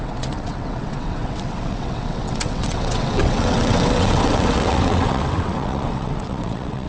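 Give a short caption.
A car passing by.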